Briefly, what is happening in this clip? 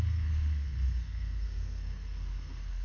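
Race car engine heard from inside the cockpit, running at a light throttle around 2,900 rpm as the car rolls slowly.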